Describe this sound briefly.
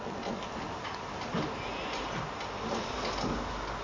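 Small handling noises of polymer clay being pressed into a flexible silicone mould by hand: soft squishing with scattered light clicks and taps as the mould flexes and is handled.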